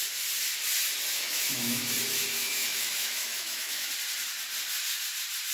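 Sandpaper being rubbed over a dried wall putty coat by hand: a steady, dense rasping hiss.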